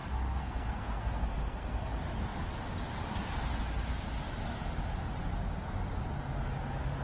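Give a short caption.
Road traffic on a wet, slushy street.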